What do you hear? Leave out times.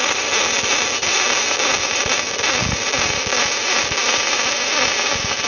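A few light metal clinks and knocks.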